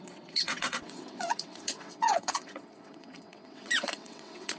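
A nine-month-old baby making short high-pitched squeals, three or four of them, each falling in pitch, with several sharp little clicks in the first second.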